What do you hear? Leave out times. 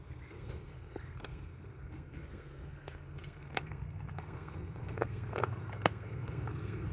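A dog eating food off the ground, with scattered sharp crunches and clicks of its chewing over a low steady rumble.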